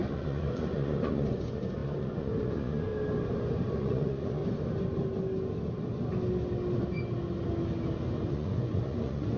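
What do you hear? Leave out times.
JR Kyushu 811 series electric train heard from inside the carriage as it slows into a station: a steady rumble of wheels on rail under a motor whine that falls steadily in pitch as the train loses speed.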